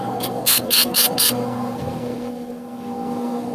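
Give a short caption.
Aerosol can of gun-scrubber degreaser (a brake-cleaner type solvent) sprayed in about seven quick short bursts onto stripped AR-15 bolt-carrier parts to strip off the lubricant.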